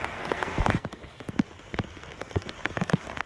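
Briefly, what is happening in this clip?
Heavy rain falling on broad leaves, a dense steady hiss.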